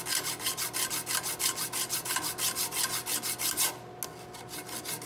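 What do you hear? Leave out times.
An 8-inch mill file is stroked rapidly back and forth over a metal underlug on a rifle barrel, filing the lug flush with the barrel.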